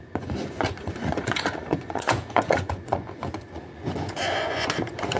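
Glass gel nail polish bottles and their clear plastic tray being handled: a run of small clicks and taps, with a short scraping sound about four and a half seconds in as a bottle's cap is twisted.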